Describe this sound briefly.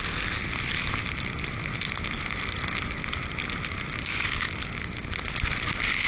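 Steady hiss of a rider sliding fast over snow, with rushing air on the microphone.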